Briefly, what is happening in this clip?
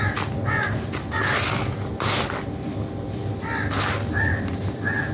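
Red sand crumbling and sifting through gloved fingers into a basin: soft gritty rustles, with a few louder pours as handfuls are dropped.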